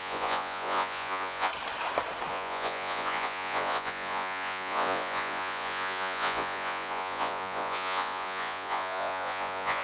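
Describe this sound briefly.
Ice hockey skate blades scraping and carving on the ice, mixed with sharp clacks of sticks and puck.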